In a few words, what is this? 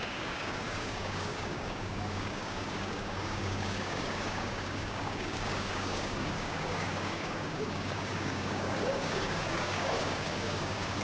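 wind and waves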